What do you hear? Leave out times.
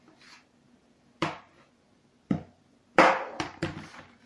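A4Tech X7 G800V gaming keyboard being handled.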